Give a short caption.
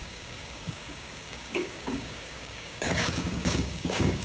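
Chicken pieces in a pot sizzling with a steady hiss.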